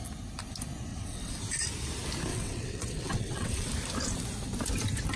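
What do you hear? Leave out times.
Soft handling clicks and rustles as a caught fish is unhooked.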